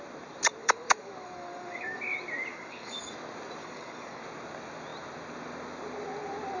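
Three sharp clicks in quick succession about a second in, then faint chirping calls in the background.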